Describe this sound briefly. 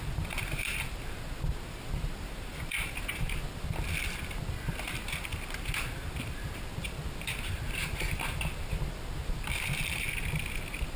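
Plastic bags and paper being handled in a cardboard box: crinkling and rustling in several bouts, with scattered small clicks and knocks between them.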